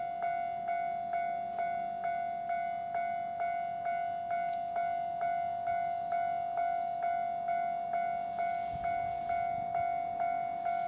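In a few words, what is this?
level crossing, train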